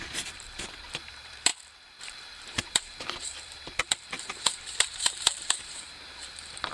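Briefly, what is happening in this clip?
A BB gun fired over and over.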